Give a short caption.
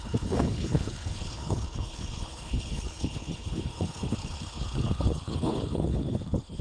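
500-size flybarless RC helicopter spooling down after landing: the rotor and motor whine slowly falls in pitch. Wind gusts buffet the microphone throughout.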